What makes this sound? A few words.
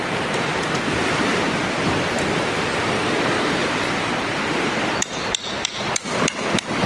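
hammer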